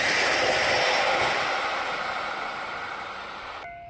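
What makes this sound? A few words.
train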